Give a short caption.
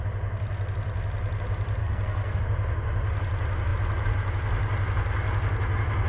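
Heritage diesel locomotive engine running steadily.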